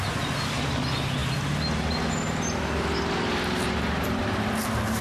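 Low, steady engine rumble from vehicles, with a hum that shifts in pitch.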